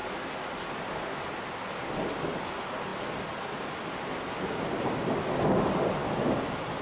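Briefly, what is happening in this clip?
Heavy rain pouring steadily in a thunderstorm.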